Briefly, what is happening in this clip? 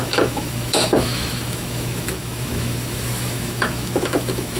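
Irregular clicks and taps of a metal airsoft gearbox shell being handled and worked with a screwdriver while the cylinder and spring are held down, over a steady low hum.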